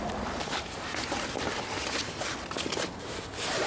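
Canvas rucksack being unpacked: fabric rustling and scattered light clicks and knocks from its straps and buckles, with one sharp click about one and a half seconds in.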